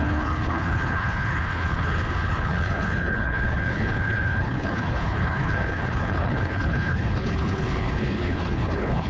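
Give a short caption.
Kawasaki Ninja 400's parallel-twin engine running at high revs under heavy wind rush at racing speed.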